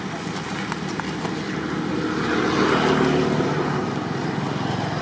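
Steady outdoor background noise with a motor vehicle passing, loudest about two and a half seconds in.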